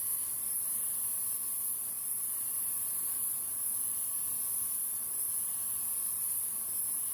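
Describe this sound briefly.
Camshaft grinder running, its wheel grinding a 5.9 Cummins cam lobe under a flood of coolant oil: a steady machine hum with a high hiss and a faint steady whine. The lobe is being ground down on the base circle to a higher-lift, longer-duration profile.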